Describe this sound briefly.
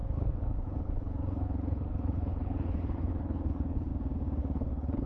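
Motorcycle engine running steadily at low road speed, heard from the rider's own bike.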